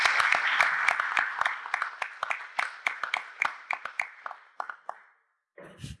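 Audience applauding, thinning to scattered claps and dying away about four and a half seconds in; a brief low thump follows about a second later.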